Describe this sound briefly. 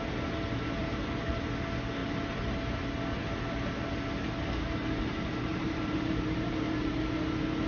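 Steady hum and hiss of aquarium filtration and air equipment, with several faint steady tones and no change throughout.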